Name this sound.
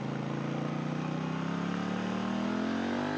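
motorcycle engine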